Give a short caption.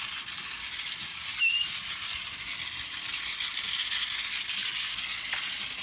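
Toy train in a tin running steadily on its track.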